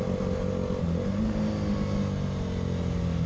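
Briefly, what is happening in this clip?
Motorcycle engine heard from an onboard camera, running steadily on a circuit.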